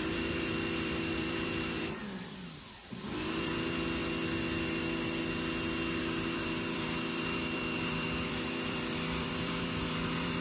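Electric pressure washer running, its motor humming steadily under the hiss of the water jet spraying a dog's coat. About two seconds in the motor winds down as the trigger is let go, then starts up again a second later and runs until it cuts off near the end.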